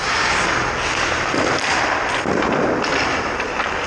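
Hockey pucks being shot and striking the net, goalie or boards: sharp cracks and heavy thuds echoing around an ice arena, the loudest crack just before the middle and a thud soon after.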